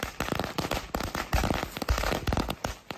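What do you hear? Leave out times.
A string of firecrackers going off on the ground.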